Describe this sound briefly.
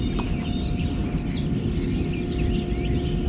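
Many small birds chirping and singing over a steady low rumble, with a faint steady hum underneath.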